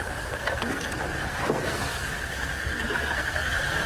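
A steady high whistling from the wings of a large flock of goldeneyes in flight, with a fainter higher whistle joining near the end. Wind rumbles on the microphone underneath.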